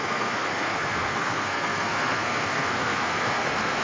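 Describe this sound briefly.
Heavy tropical downpour falling steadily on trees and leaves: a loud, unbroken hiss of rain.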